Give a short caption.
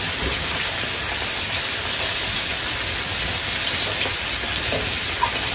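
Pork belly slices sizzling on an electric grill plate: a steady hiss, with a few faint small clicks.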